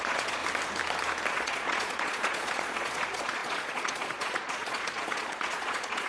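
Audience applauding: a dense patter of many hands clapping that slowly gets quieter.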